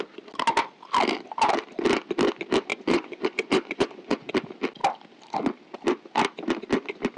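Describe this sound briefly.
Close-miked chewing of crunchy food: dense, irregular runs of sharp cracks and crackles with wet mouth sounds between them.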